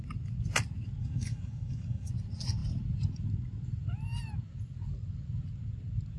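A baby macaque gives one short, arching, squeaky cry about four seconds in, like a small meow. A steady low rumble runs underneath, with a few sharp ticks in the first seconds.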